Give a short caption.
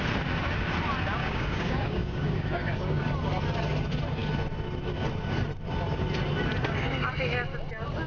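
Steady drone of a Boeing 757's engines and airflow heard inside the passenger cabin during the approach.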